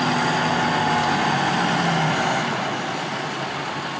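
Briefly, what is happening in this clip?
Massey Ferguson 7624 tractor's six-cylinder diesel engine running under load as it pulls a Penta silage dump wagon.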